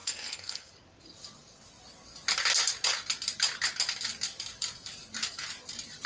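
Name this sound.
painting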